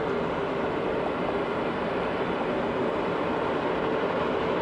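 Airbus A340-600's four Rolls-Royce Trent 500 turbofan engines running at taxi power as the airliner rolls along the taxiway: a steady hum with several held tones, growing a little louder near the end.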